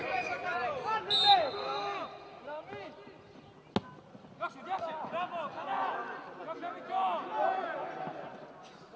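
Men's voices shouting and calling across an outdoor football pitch during play, with one sharp knock about three and a half seconds in.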